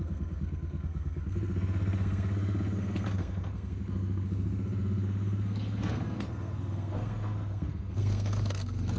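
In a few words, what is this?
ATV engine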